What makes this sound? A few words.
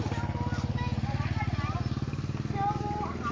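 motorcycle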